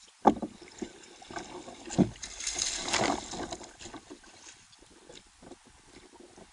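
Kayak paddling: a double-bladed paddle dipping and pulling through the water, with a splashy rush of water about two and a half seconds in. Two sharp knocks, about half a second and one and a half seconds in, stand out as the loudest moments.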